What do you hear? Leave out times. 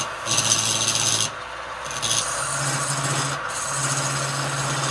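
Wood lathe running while a hand-held flat scraper cuts the spinning wooden blank.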